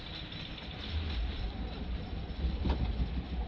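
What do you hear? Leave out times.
Log flume boat riding up the lift-hill conveyor.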